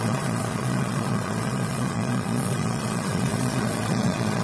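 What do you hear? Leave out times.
Case IH Axial-Flow 2388 combine running steadily while harvesting corn: engine and threshing machinery together.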